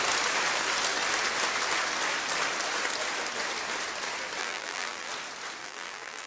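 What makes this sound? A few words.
audience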